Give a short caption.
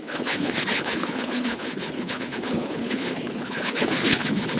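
Mountain bike rolling fast down a dry dirt trail: tyres scraping and crunching over loose gravel and dry leaves, with frequent sharp clicks and rattles from the bike over the rough ground.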